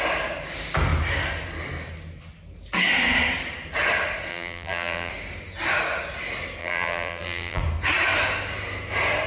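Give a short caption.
A person breathing hard and fast while exercising.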